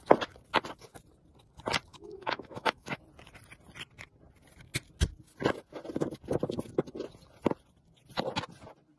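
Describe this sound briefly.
DJI Action 2 camera parts and plastic accessories being handled: a run of irregular sharp clicks and taps with short stretches of rubbing and scraping of plastic on plastic and on a tabletop.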